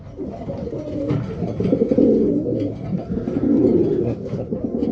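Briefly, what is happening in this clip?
Buchon Rafeño pouter pigeon cooing: low coos, one after another with hardly a break, rising and falling in pitch.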